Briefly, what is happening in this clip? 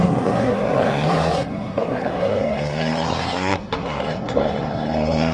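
Koenigsegg Agera and Regera launching side by side from a standing start and accelerating hard at full throttle.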